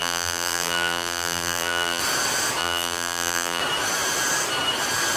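Cicadas (tonggeret) calling in a high buzzing phrase that pulses about once a second, alternating with shorter higher notes, over the steady hiss of rain.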